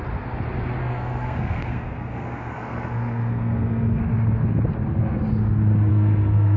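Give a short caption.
De Havilland Dash 8-400 twin-turboprop airliner passing overhead: a steady propeller drone with a low hum of several tones over a rushing noise.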